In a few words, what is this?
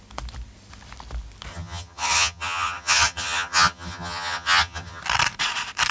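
scissors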